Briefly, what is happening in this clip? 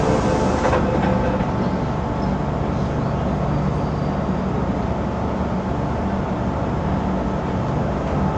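Interior noise of an MTR M-Train car running on the Island Line: a steady rumble of wheels and running gear heard inside the crowded car.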